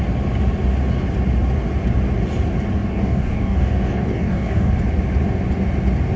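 Steady low rumble of a car driving along a road, heard from inside the vehicle: engine and tyre noise.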